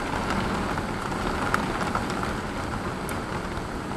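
Heavy rain falling steadily, an even hiss with a few sharp ticks.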